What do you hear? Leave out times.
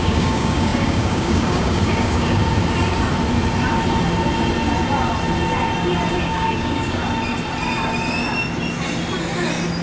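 Taiwan Railways EMU700 electric multiple unit pulling into a station and slowing.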